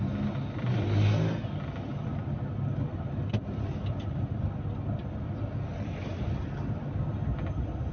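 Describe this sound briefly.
Engine and road noise heard from inside the cab of a small vehicle driving through traffic, with other vehicles passing close by in brief rushes.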